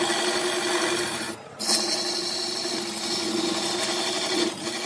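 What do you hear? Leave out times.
Wood lathe running while a turning tool cuts the spinning wood: a steady hum under a dense scraping hiss, broken by four short gaps.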